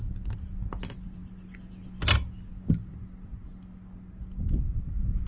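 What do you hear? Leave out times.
Metal hand tools and a valve spring compressor clinking against a Honda Wave 125s motorcycle cylinder head as its valves are taken apart.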